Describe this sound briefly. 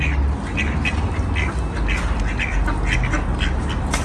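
Mallard ducks quacking repeatedly in short calls, over a steady low rumble.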